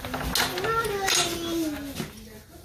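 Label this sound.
TV wall mount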